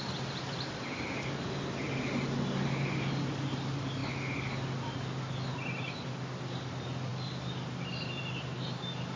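Birds chirping in short repeated calls over a steady low hum, which stops near the end.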